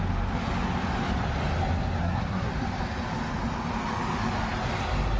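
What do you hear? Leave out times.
Cars driving past on a wet road, their tyres hissing on the wet asphalt, the sound swelling and fading with each vehicle.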